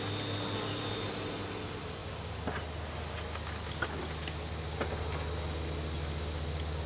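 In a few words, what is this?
insects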